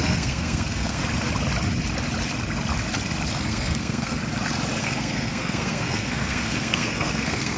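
Wind rumbling steadily on the microphone, over the sloshing of wooden push weeders (landak) worked through the flooded rice paddy's mud and water.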